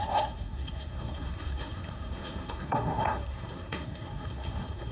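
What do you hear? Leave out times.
Metal spoon stirring thick cornmeal porridge in a steel pot.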